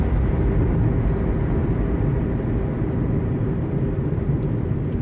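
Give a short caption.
Interior driving noise of a 2003 Toyota Celica GT-S under way.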